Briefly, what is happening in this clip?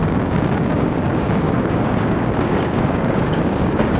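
Wind buffeting the camera microphone: a steady, low, even rush with no distinct events.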